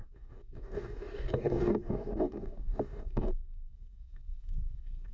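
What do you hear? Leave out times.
Muffled sound from a submerged underwater camera.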